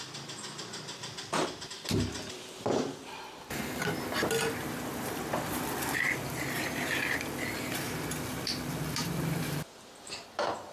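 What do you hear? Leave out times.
Stainless-steel pots and a ladle clinking and knocking: a few sharp metal knocks.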